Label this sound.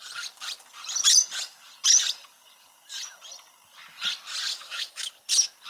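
lorikeet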